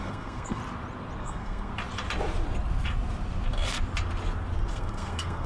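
Single-cylinder engine of an old Troy-Bilt Pony rototiller running roughly at low speed, its pitch wandering, with sharp clicks over it. It is barely keeping going; the owner takes it to be still not pulling fuel through the carburettor.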